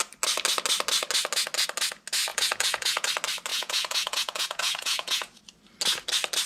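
A small plastic spray bottle squirting water onto a sheet of paper in quick short bursts, several a second, with a few brief pauses.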